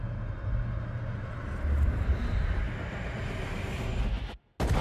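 Steady helicopter noise: a low rotor and engine rumble under a rushing hiss that swells. Near the end the sound cuts out for a moment of silence, then comes back with a sudden loud burst.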